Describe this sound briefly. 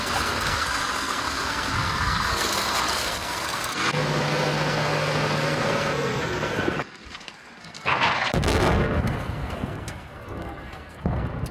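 Demolition sounds across several cuts: machinery noise with a steady low hum.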